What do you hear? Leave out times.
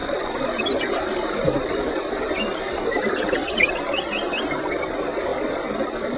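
Insects chirping in a steady chorus: a rapid, even pulse of high chirps over a continuous high buzz, with a soft background hiss.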